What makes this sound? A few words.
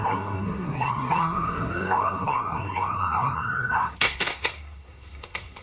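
police siren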